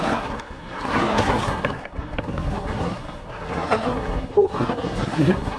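Skis scraping and carving through chopped snow, a rushing hiss that swells and fades with each turn, with wind buffeting the microphone. A short vocal sound comes in about two-thirds of the way through.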